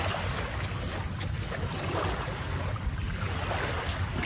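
Steady wind rumbling and hissing on the phone microphone.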